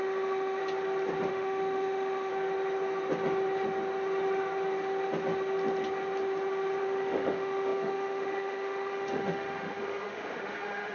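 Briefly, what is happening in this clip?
Chikuho Electric Railroad 3000-series tram running, heard from inside the car.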